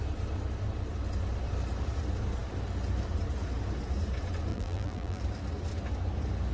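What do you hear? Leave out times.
Semi truck's diesel engine running with a steady low rumble, heard from inside the cab.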